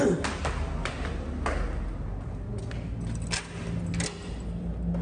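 Footsteps and a handful of sharp metallic clicks and clanks from a barred steel pedestrian gate being handled. The loudest clank comes just after the start and another about three seconds in.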